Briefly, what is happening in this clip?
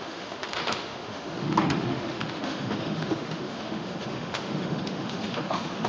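Hailstorm with heavy rain: a steady rush of rain dotted with many sharp clicks of hailstones striking hard surfaces.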